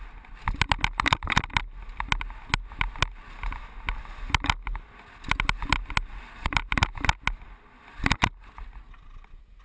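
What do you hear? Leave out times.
Mountain bike descending a rough dirt course, heard from a camera on the rider: wind rushing over the microphone with a constant deep rumble, and many sharp, irregular rattles and knocks from the bike and tyres hitting bumps.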